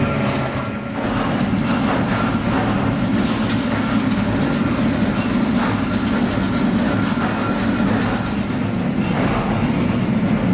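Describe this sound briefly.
Steady din of factory machinery running, with a constant whine over the rumble and a few faint clanks.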